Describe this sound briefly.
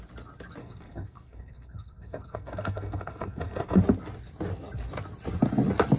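Hands rummaging in a cardboard shipping box, rustling and crinkling packing material.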